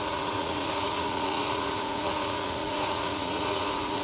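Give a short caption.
Bosch kitchen machine's motor running steadily with the kneading hook fitted, kneading flour into a quark dough.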